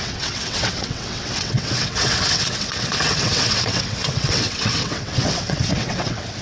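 Rustling and handling of a heavy fabric storage bag as an item is pushed into it, with scattered light clicks and knocks, the sharpest about one and a half and two and a half seconds in.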